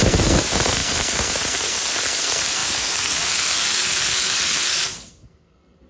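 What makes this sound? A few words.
shower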